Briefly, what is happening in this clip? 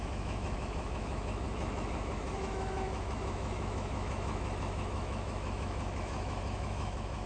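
Alsthom diesel locomotive's engine running steadily at idle.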